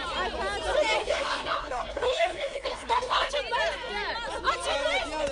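A crowd of people shouting and talking over one another in a scuffle, many raised, high-pitched voices overlapping without a break.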